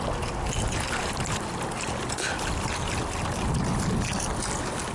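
Water lapping against the hull of a bass boat, with wind on the microphone giving a low rumble, and a few faint ticks scattered through.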